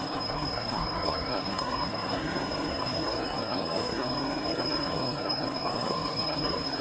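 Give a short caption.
Steady machine noise with a constant high whine over a lower hum.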